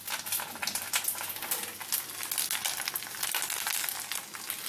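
Irregular crackling and rustling close to the microphone while food is handled over a pan of pasta.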